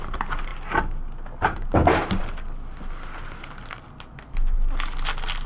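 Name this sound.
card pack wrapper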